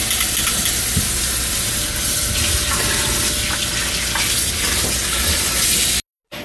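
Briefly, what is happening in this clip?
Pot of boiling water steaming artichokes under a glass lid: a steady hiss and bubbling.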